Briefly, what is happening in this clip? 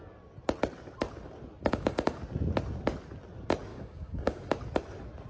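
Fireworks display: aerial shells bursting with many sharp cracks and pops, often in quick clusters, over a low rumble.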